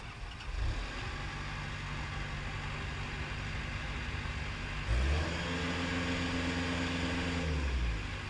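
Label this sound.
skid steer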